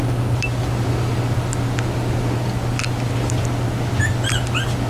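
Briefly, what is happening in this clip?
Three-week-old Norwich terrier puppies whimpering.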